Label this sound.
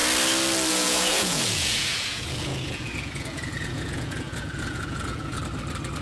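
race car engine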